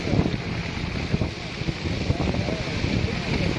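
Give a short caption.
Toyota Land Cruiser running beside the camera.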